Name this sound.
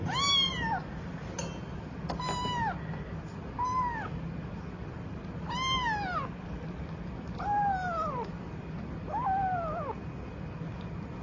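kitten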